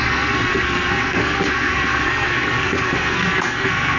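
A metal spoon stirring pili nut peels in water in a stainless steel pot, knocking against the pot in a few light clinks, the loudest about three and a half seconds in, over a steady hiss.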